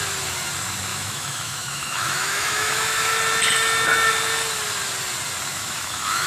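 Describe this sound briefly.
Corded electric drill boring into an aluminium door frame for a pivot hinge's axis.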